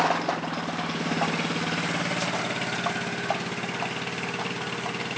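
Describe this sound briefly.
1992 Suzuki King Quad 300's air-cooled single-cylinder four-stroke engine idling steadily.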